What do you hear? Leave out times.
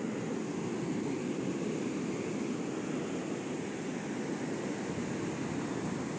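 Ocean surf breaking on a sandy beach: a steady, unbroken rushing of waves, with wind buffeting the microphone.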